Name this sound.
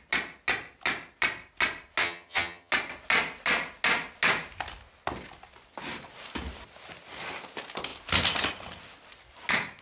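hammer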